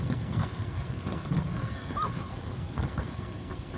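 Skateboard wheels rolling away over pavement with a low rumble, and a few sharp clacks and knocks from the board as it goes. A single bird chirp a little over two seconds in.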